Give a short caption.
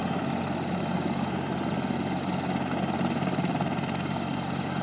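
Rescue helicopter's rotor and engine drone, steady and growing gradually louder as it comes in.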